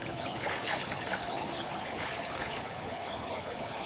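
River water rippling and lapping, with small splashes and ticks scattered through it.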